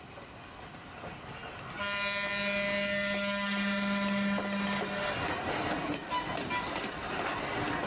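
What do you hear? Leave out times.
Sacramento Northern electric interurban train approaching and passing close.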